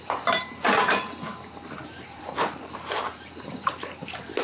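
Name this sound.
cicada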